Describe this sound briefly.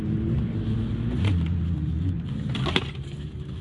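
Husqvarna TC250 two-stroke single-cylinder motocross engine running at low, varying revs.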